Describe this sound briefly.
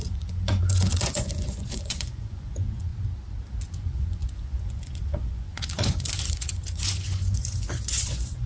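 Costume jewelry being handled: a metal chain and strands of beads clicking and rustling in three spells of small clicks.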